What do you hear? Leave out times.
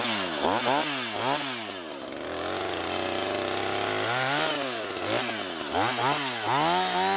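Husqvarna 450e Rancher 50cc two-stroke chainsaw cutting through a log under light pressure. It is blipped a few times.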